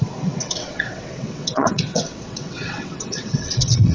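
A few quiet, scattered clicks and taps, the sharpest about two seconds in, and a dull low thump near the end.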